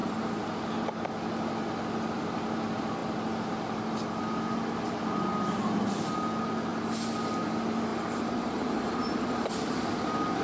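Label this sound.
fire truck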